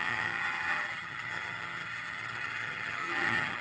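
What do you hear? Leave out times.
Arctic Cat 600 two-stroke snowmobile engine running at high revs under load on an uphill climb. The engine note dips briefly and picks back up several times.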